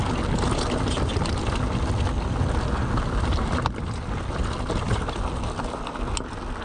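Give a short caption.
Mountain bike riding a loose trail: wind rushing over the action-camera microphone and tyres rumbling over the ground, with occasional sharp clicks and rattles from the bike.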